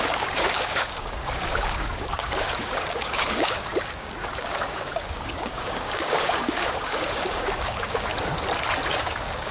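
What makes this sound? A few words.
aquarium water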